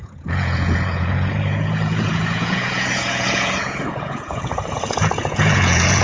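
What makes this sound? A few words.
armored vehicle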